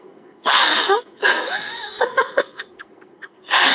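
A woman laughing breathily in a few short, airy bursts, with a quick sharp breath near the end.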